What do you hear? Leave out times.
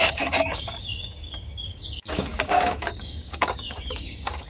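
Wood being knocked and scraped in irregular knocks.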